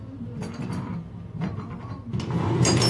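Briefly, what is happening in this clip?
Brass clock-movement parts and hand tools being handled and set down on a wooden workbench: scattered knocks and metallic clinks.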